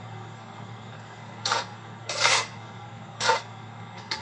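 Slotted spatula scraping and tossing spaghetti in a metal pan: four short scrapes, over a steady low hum.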